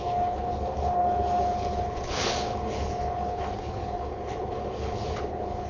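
Electric motor of a motorised projection screen running steadily as the screen rolls up: a constant whine over a low hum.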